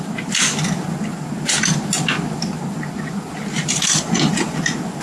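Wire cutters snipping through the cable to the cassette deck's drive motor, disconnecting it, heard as a series of short sharp clicks and snips with small handling taps, the loudest near the end.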